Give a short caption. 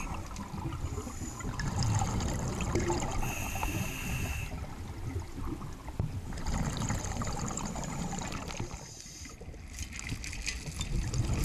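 Scuba breathing heard underwater: exhaled bubbles from a regulator rumbling and gurgling in irregular bursts.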